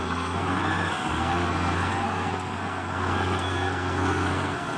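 SDLG wheel loader's diesel engine running steadily under load as the machine drives forward, pushing soil with its lowered bucket. The engine drone dips briefly about a second in and again near the end, with a faint high whine rising and falling above it.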